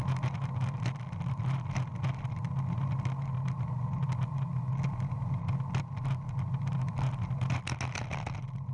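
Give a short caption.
Longboard wheels rolling on an asphalt path, heard from a camera on the deck: a steady low rumble with many sharp clicks and knocks from bumps in the surface.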